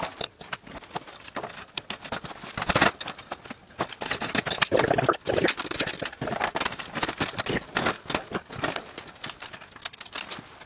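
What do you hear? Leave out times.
Metal frame tubes and a wire mesh basket of an inflatable pontoon boat clinking, knocking and rattling as the pieces are handled and fitted together.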